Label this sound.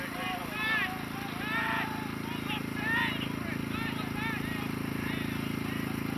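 shouting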